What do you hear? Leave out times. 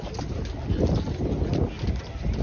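Wind gusting on the microphone, an irregular low rumble.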